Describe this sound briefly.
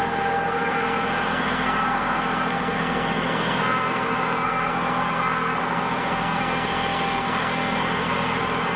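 Compact tractor's engine running steadily at a constant speed while it carries a loaded front-loader bucket of dirt.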